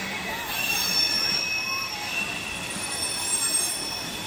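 Freight train rolling through a grade crossing, its wheels squealing in several steady high tones over the rumble of the passing cars.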